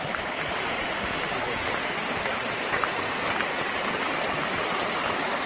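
Steady rushing of a mountain stream, an even, unbroken wash of water noise with a few faint ticks over it.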